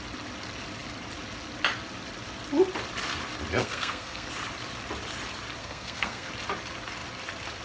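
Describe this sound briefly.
Pasta, sausage and gravy sizzling steadily in a stainless steel skillet as the gravy cooks down, stirred with a wooden spatula, with a few sharp knocks of the spatula against the pan.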